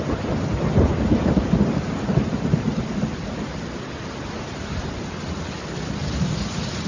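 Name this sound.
thunderstorm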